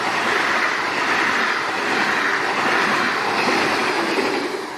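SJ X2000 high-speed electric train passing close by at speed: a loud, steady rush of air and wheels on rail, fading over the last second or so as the train pulls away.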